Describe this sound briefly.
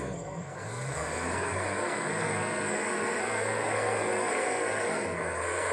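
Truck engine labouring on a muddy climb, its revs rising and falling.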